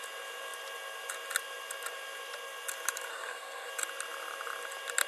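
Screwdriver tightening small metal screws on a CPU cooler mounting bracket: scattered faint clicks and light metal scraping, with a few sharper ticks, over a steady faint high whine.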